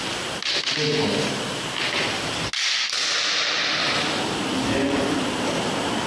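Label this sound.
shinai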